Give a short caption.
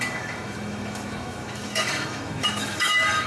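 Metal tubes and parts clinking and clanking as they are handled and fitted together by hand, with a few sharp ringing clanks.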